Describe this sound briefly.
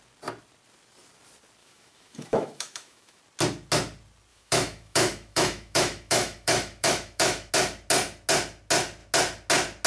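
Small hammer tapping a metal lock plate into a wooden window-vent frame, driving its spikes into the wood. A few light taps.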